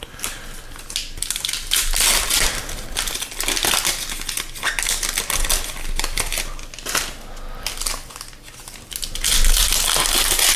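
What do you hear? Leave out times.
Foil trading-card pack wrappers being torn open and crinkled by hand, in irregular bursts of crackling.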